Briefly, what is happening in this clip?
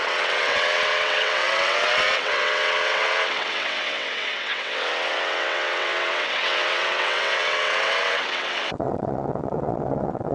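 Royal Enfield Bullet single-cylinder engine running under way, its note climbing under throttle and dropping back several times.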